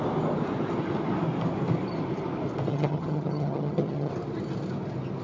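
Miniature railway passenger train rolling away along the track, the rumble of its carriage wheels on the rails fading as it leaves, with a few light clicks.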